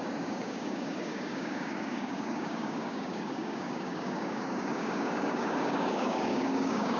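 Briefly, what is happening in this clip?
City street traffic: a steady hiss of road noise.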